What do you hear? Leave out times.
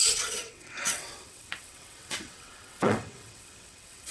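Metal hand tools being handled and set down on a workbench.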